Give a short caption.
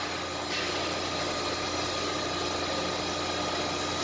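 Thermwood CNC router running with a steady machine hum and a held tone.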